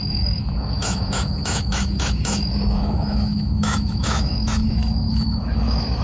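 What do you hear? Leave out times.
Crickets trilling steadily.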